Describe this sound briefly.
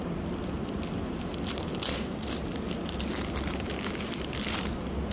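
Rustling, crinkling and small clicks and knocks as a Pandora cardboard jewellery box and its drawstring pouch are handled and opened, in irregular bursts, over a steady low hum.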